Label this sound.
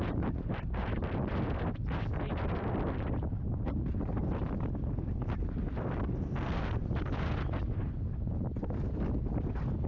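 mountain bike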